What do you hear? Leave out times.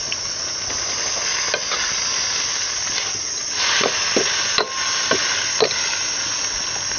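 Stir-fry of chicken liver, heart and morning glory sizzling steadily in a hot wok. A metal ladle scrapes and clanks against the wok at irregular intervals.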